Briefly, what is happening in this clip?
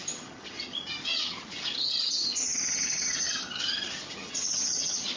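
Roller canary singing: rapid rolling trills and runs of quick repeated notes, among many short chirps.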